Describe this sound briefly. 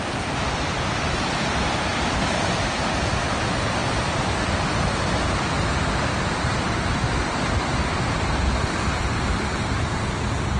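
Steady wash of ocean surf breaking on rocky shore, with wind buffeting the microphone as a low, fluttering rumble.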